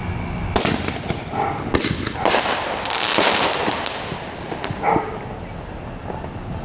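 Consumer aerial fireworks going off: four or five sharp bangs about a second apart, with a spell of hiss between them around the middle, then a couple of fainter pops before it dies away.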